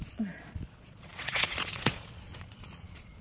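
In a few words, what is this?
dry stalks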